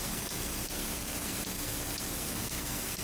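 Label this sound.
ticking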